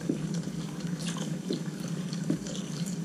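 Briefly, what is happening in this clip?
Thin clear liquid poured in a stream from a metal quart can into a plastic mixing cup of paint: a faint trickle with scattered small drips and splashes over a low steady hum.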